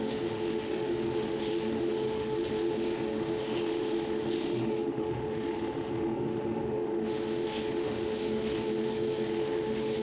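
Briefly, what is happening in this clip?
Bathroom sink tap running with water splashing as a face is rinsed.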